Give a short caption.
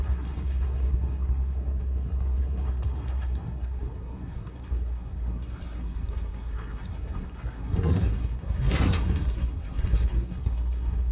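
Shuttle bus in motion: a steady low engine and road rumble.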